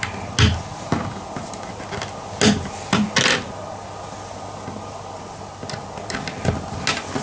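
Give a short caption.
Plastic K'nex rods and connectors clicking and knocking as they are snapped together and handled on a wooden table. The sharp clicks come irregularly.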